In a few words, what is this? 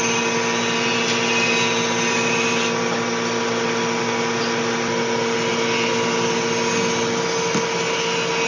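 bandsaw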